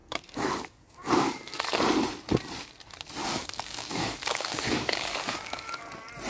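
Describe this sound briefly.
A hand broom made of a bundle of dried plant stems sweeping a wool carpet.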